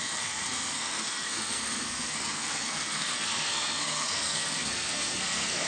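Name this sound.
toy train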